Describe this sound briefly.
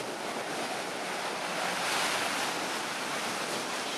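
Ocean surf breaking and washing through the shallows.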